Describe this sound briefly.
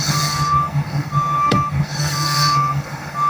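Hi-rail pickup truck's backup alarm beeping in a steady repeating pattern over the truck's low idling engine.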